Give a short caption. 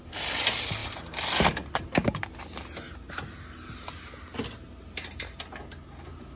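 Power ratchet running in a few short bursts.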